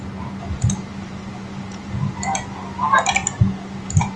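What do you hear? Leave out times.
A few faint, scattered computer mouse clicks.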